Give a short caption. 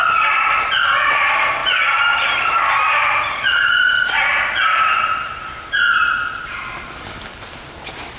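A pack of beagles baying on a rabbit's scent, several voices overlapping almost without pause.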